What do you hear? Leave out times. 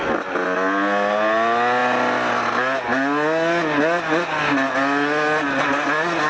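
1994 Kawasaki KX 125's single-cylinder two-stroke engine under way, revving up in short climbs through the gears with a drop in pitch at each shift.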